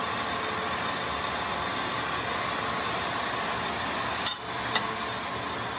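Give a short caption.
Hydraulic press machinery running steadily, a constant mechanical hum and hiss with a few held whining tones.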